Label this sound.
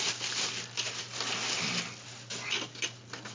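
plastic bag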